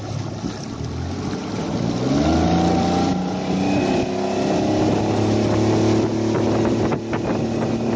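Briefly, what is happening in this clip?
Mercury 40 outboard motor running at low speed.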